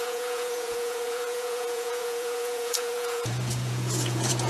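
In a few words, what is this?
tone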